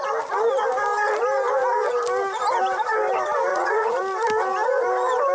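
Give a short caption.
A pack of bear-hunting hounds baying and howling nonstop, many dogs' calls overlapping, rising and falling in pitch.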